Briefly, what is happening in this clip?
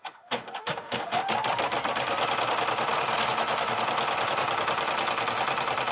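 Brother PE770 embroidery machine sewing a placement stitch through terry towel.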